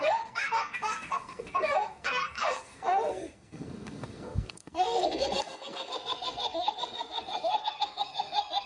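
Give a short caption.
Babies belly-laughing in repeated fits.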